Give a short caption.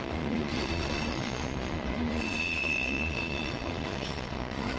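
ICE high-speed trains rolling slowly over curved track with their wheels squealing.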